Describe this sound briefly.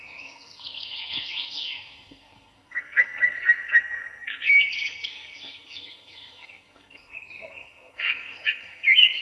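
Songbirds chirping and singing in short phrases of quick falling notes, with brief pauses between phrases.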